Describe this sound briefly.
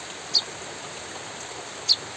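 White-headed munia singing. A few single high chirps come first.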